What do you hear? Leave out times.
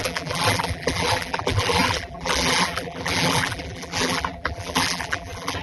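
Cat scratching and raking pellet litter in a litter box, covering its waste.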